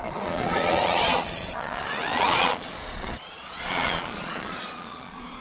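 Twin brushless electric motors of a bodiless RC short-course truck whining as it is driven off down the road in repeated bursts of throttle, the pitch rising with each surge, over a hiss of tyre noise.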